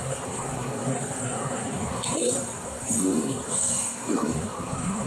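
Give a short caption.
A person drinking soda from a glass bottle: a few short gulping and handling sounds.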